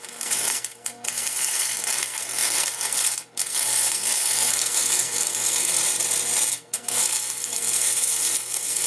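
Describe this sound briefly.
Light metal clicks and taps as a steel mesh panel is handled.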